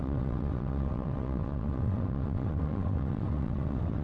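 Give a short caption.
Ford Kuga engine under full throttle after a kickdown into fourth gear, heard from inside the cabin, its note rising slowly and steadily as revs climb from about 3,000 to nearly 6,000 rpm. Road and wind noise build up with it, and the whole sound grows gradually louder.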